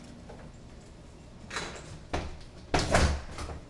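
A door being handled as someone passes through it: a couple of light knocks, then a heavier thud about three seconds in as it is pushed shut.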